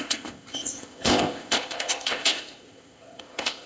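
Metal school locker being handled: a string of sharp latch clicks and metallic knocks, the loudest a heavy bang about a second in.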